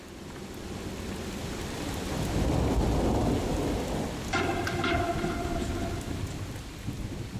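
Thunder rumbling over steady rain, swelling to its loudest about two and a half seconds in and then easing off. A brief ringing tone sounds about halfway through.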